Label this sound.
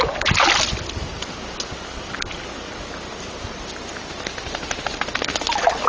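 water splashing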